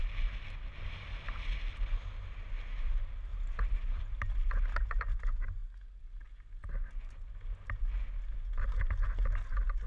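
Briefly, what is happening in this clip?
Mountain bike running fast down a rough dirt-and-gravel trail: a steady low wind rumble on the helmet-mounted camera's microphone, tyres rolling over loose stones, and frequent sharp clicks and knocks from the bike rattling over the bumps.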